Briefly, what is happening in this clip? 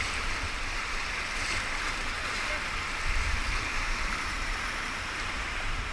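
Whitewater rapids rushing past a river kayak: a steady hiss of fast-moving water.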